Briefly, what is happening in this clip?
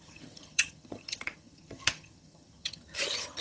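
A person chewing and biting sardines and rice close to the microphone, with irregular wet mouth sounds and occasional sharp clicks.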